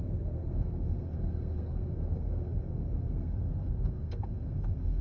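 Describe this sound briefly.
Steady low rumble of tyres and drivetrain heard inside the cabin of an Audi Q7 e-tron plug-in hybrid SUV on the move.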